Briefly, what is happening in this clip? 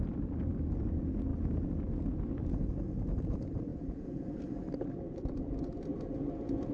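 Wind rushing over a handlebar-mounted camera's microphone and road-bike tyres rumbling on the street at racing speed, a continuous loud rushing noise with a steady low hum under it.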